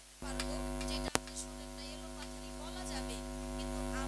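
Steady electrical mains hum from a stage microphone and sound system, with faint voices in the background and one sharp click a little over a second in.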